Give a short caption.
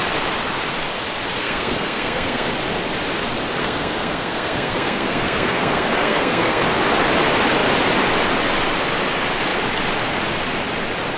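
Rain falling with ocean surf breaking on the beach: a continuous rushing hiss that swells and eases slowly several times as waves come in.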